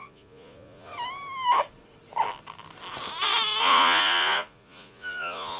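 Young infant fussing and starting to cry: a few short whiny cries with rising and falling pitch. They build to a louder, strained wail about three seconds in, followed by more fretful crying.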